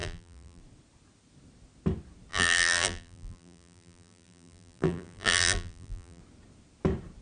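A Stanley hand plane taking four strokes along the edge of a wooden box, each a short hiss as the blade cuts a shaving, about two and a half seconds apart.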